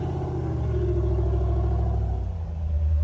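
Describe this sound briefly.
Off-road Jeep engine running at low revs while crawling over slickrock, its note shifting as the throttle changes.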